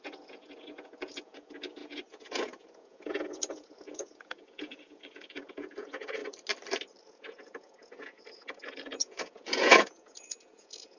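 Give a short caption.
Metal caulking gun clicking and rattling as its trigger is squeezed and released to press out caulk.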